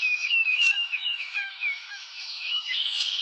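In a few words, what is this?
birds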